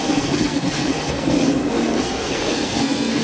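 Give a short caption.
Onboard sound of an RC drift car: the electric motor and gears whine, rising and falling with the throttle, over a steady hiss of hard drift tyres sliding on a smooth floor.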